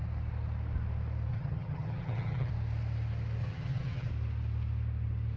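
A ship's engine running with a steady low hum, with a haze of wind and sea noise over it.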